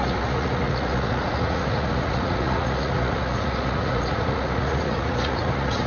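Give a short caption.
Heavy diesel engine running steadily with an even low hum, from a truck-based mine crew bus.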